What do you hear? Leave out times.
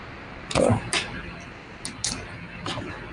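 Typing on a computer keyboard: a few single sharp key clicks.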